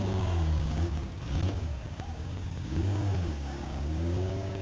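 Sport motorcycle engine revving hard as it pulls away and rides past, the pitch climbing and dropping twice.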